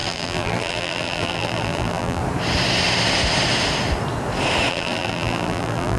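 Slow breaths drawn in and blown out through one nostril while the other is held shut with a finger: alternate nostril breathing. Each in- or out-breath is a soft hiss lasting one to two seconds, with short gaps between.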